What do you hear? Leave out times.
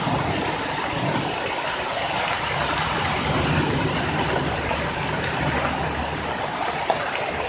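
Severe thunderstorm winds rushing through the street trees as a steady rushing noise.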